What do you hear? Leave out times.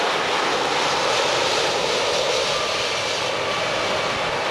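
Boeing 747-400ER's four General Electric CF6 turbofans on landing approach, a loud, steady jet engine noise.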